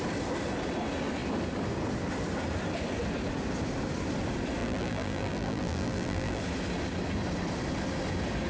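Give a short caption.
A freight train rolling past close by, mostly tank cars: a loud, steady rumble and clatter of steel wheels on the rails that carries on without a break.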